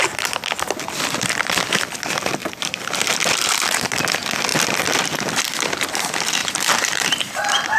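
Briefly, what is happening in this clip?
Plastic snack packets crinkling and rustling as they are handled and torn open.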